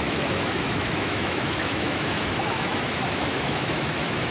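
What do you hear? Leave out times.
Steady rush of water flowing over rocks in a stream.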